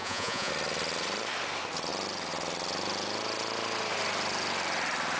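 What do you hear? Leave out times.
VW bay-window bus engine revved hard in a burnout, the revs rising and falling as the rear wheels spin on ice.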